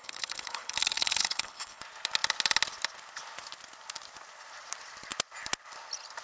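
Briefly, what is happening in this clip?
Metal clicks and scrapes of a motorcycle's stainless slip-on exhaust silencer being worked loose and pulled off its link pipe.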